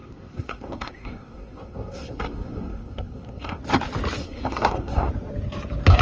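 Small cardboard eyeshadow box being handled and slid open: faint scattered clicks, taps and light rustles of the box sleeve and tray, with a louder knock near the end.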